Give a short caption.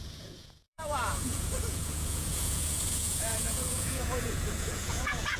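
Steady low drone of a boat's engine, with indistinct voices over it.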